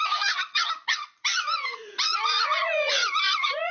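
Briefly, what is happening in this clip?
A Yorkshire terrier whining and crying in a long run of high, wavering whines that rise and fall in pitch.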